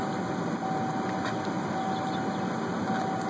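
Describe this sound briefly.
Pickup truck engine idling steadily, with a faint steady high tone running over it.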